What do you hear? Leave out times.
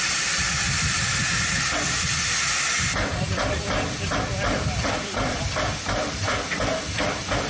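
Narrow-gauge steam locomotive letting off a loud, steady hiss of steam.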